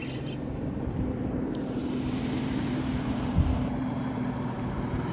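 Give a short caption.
Motorboat running past at speed, a steady low engine hum.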